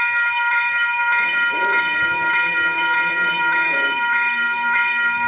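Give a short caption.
Level crossing warning bells ringing continuously in a quick repeating pattern.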